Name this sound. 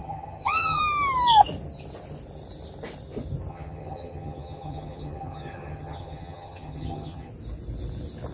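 cat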